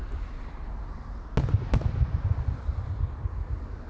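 Two 10-inch (10-go) aerial firework shells bursting about a third of a second apart: two sharp bangs, each followed by a low rolling echo. A low wind rumble on the microphone runs underneath.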